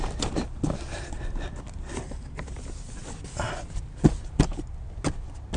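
Scattered soft knocks, scuffs and rustling as a molded rubber floor liner is pushed and shuffled into place on a car's floor.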